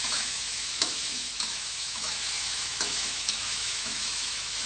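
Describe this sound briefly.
Chunks of snakehead fish frying in oil and red curry paste in a metal wok: a steady sizzle, with a metal spatula clinking and scraping against the wok now and then as the fish is stirred.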